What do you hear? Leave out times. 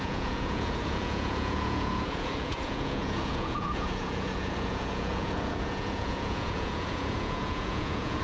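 SODI GT5R rental kart's 270 cc, 9 hp single-cylinder four-stroke engine running under load, heard from on board over a steady rush of noise.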